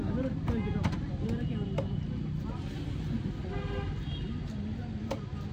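Road traffic with vehicle horns tooting twice, over a hubbub of voices, and a few sharp knocks of a large knife striking fish on a wooden chopping block.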